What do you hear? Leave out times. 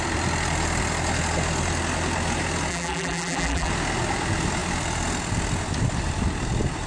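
Mahindra 595 Turbo tractor's diesel engine running steadily as it pulls a leveller through a flooded paddy field.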